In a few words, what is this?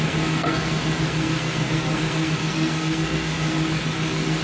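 egg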